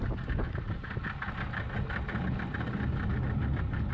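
A small fishing boat's motor running steadily.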